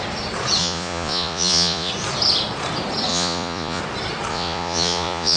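A horse loping on soft arena dirt, with short high chirps, like birds, recurring about twice a second over a steady noisy background.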